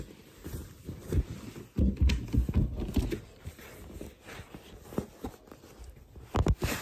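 Irregular low thumps and rustling of a handheld phone carried by someone hurrying about: handling noise against clothing, mixed with footfalls. The loudest knocks come about two seconds in and again near the end.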